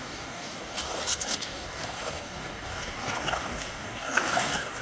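Water swishing and sloshing around a person's legs as they wade thigh-deep through a river, surging with each stride and a little louder near the end.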